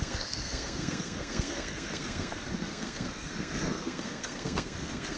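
Wind buffeting the microphone in a steady rushing noise, with scattered small clicks and crunches.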